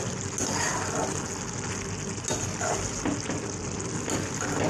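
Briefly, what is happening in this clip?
Mushrooms and dry fish sizzling in a metal kadai while a metal spatula stirs them, with scattered knocks and scrapes of the spatula against the pan.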